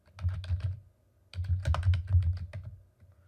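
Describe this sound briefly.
Computer keyboard being typed on in several quick bursts of keystrokes with short pauses between them.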